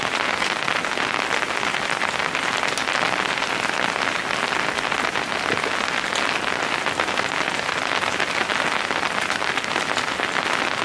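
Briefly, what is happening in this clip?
Heavy rain falling steadily: a dense, even patter of raindrops.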